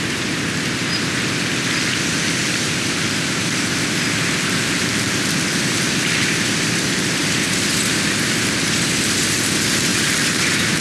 Nozaki Island is now uninhabited but the loudspeaker emergency warning system is maintained for visitors.